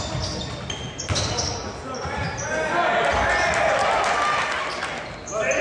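A basketball bouncing on a hardwood gym floor in repeated sharp thuds during play, over crowd voices echoing in the gym. The crowd noise swells about halfway through.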